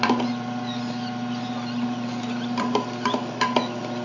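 Masticating juicer running with a steady low motor hum while fruit is pushed into its auger with a plastic plunger. Scattered clicks and knocks come from the feed chute and auger, several close together near the end, the loudest just before it ends.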